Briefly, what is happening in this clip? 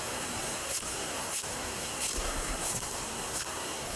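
Kitchen scissors snipping spring onions.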